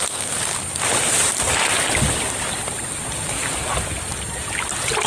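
Water and mud sloshing as a PVC eel trap is pulled out of the wet bank, with a few short handling sounds, mostly about two seconds in.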